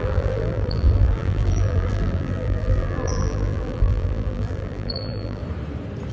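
Echoing gymnasium noise during a volleyball match: players' and spectators' voices chattering, with a few brief high squeaks of athletic shoes on the hardwood court.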